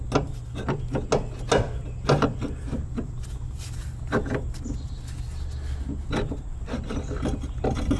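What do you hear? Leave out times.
Irregular metal clunks, knocks and scraping as a polyurethane motor mount and its steel bracket are pushed and wiggled by hand into place on the engine.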